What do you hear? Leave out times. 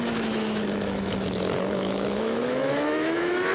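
Onboard sound of a racing Triumph motorcycle's engine over wind rush.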